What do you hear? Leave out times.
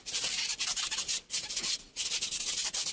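Paper towel rubbed along the steel shaft of an electric fan motor's rotor, wiping it clean.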